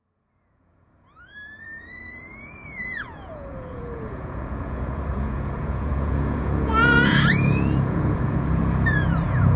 skrizkovska, folk garden
weekend at the gardens, people playing jazz, birds and kid singing